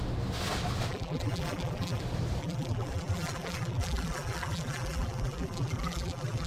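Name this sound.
knife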